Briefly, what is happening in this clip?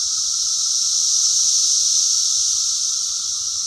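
Chorus of 17-year periodical cicadas.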